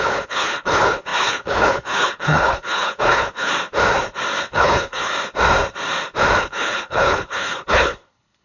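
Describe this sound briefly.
A person breathing fast and heavily, out of breath, with rapid, even breaths in and out like hyperventilating.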